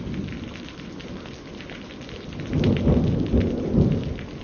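Steady rain with thunder. A low rumble of thunder builds about two and a half seconds in and is loudest in the second half.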